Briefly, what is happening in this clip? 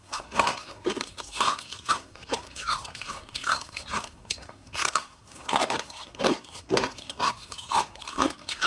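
A person biting and chewing chunks of carbonated white ice close to the microphone: a steady run of loud, brittle crunches, bite after bite.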